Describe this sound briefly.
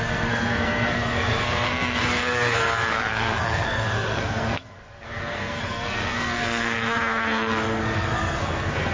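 Model biplane's small engine and propeller running at a steady high pitch.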